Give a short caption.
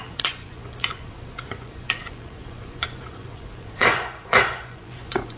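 A kitchen utensil clicking and knocking against a glass bowl and plate while mashed avocado is scooped and spread onto English muffin halves: a series of light taps.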